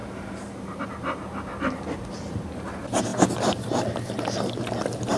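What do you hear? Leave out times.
Newborn American Staffordshire Terrier puppy crying in thin, high squeals.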